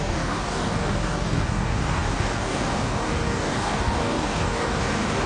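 Steady loud rushing background noise of a body shop, even throughout with no distinct events.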